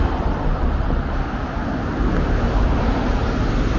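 Steady road traffic noise, a low rumble without any siren.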